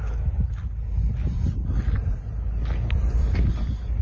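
Footsteps on a muddy riverbank, as a few light irregular clicks over a steady low rumble on the phone microphone.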